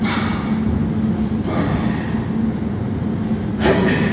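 A man's short, sharp exhalations through the mouth as he throws strikes in a shadow drill, three bursts of breath with the last the loudest, over a steady low hum.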